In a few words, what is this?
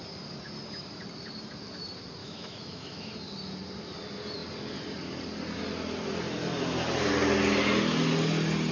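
vehicle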